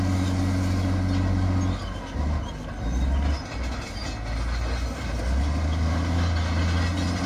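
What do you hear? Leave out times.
Heavy diesel engine of earthmoving machinery working under changing load.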